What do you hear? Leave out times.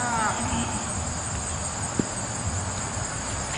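Steady high-pitched chorus of insects in the trees.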